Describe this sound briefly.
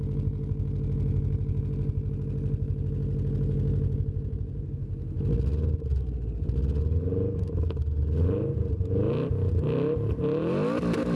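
Subaru Impreza WRX's turbocharged flat-four engine idling steadily through an HKS Hi-Power exhaust, heard right at the tailpipe.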